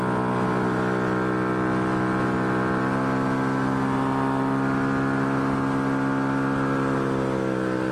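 Benzer motorcycle engine running at steady cruising revs, with wind rush. The pitch rises a little about two and a half seconds in and eases back near the end.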